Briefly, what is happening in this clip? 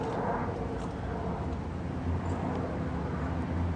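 Outdoor ambience: faint, indistinct voices over a steady low hum, with a few sharp clicks.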